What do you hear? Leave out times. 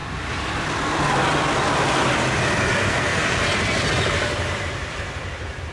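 NS ICM 'Koploper' intercity electric multiple unit passing at speed.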